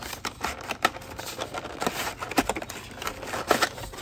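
Cardboard sleeve and clear plastic blister tray of a die-cast car five-pack being pulled apart by hand. Irregular scraping and crinkling of card and plastic with sharp clicks, the loudest near the end.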